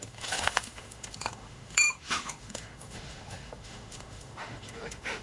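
A dog mouthing and dropping a stick: scattered short knocks and rustles, with a brief high tone about two seconds in.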